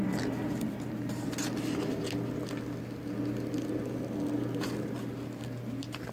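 Blue painter's tape being lifted and peeled off watercolor paper, with soft crackling and a few sharp clicks as it comes away. A brief hum rises and falls right at the start, over a low steady background hum.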